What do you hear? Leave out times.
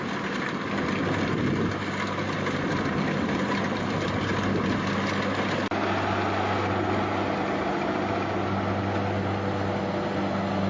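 Kubota rice combine harvester running steadily while it cuts rice, a continuous engine hum with machinery noise.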